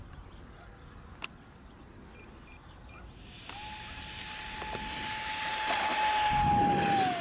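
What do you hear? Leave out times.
Twin 50 mm 12-blade electric ducted fans of an RC A-10 Warthog jet on 4S power, spooling up for takeoff.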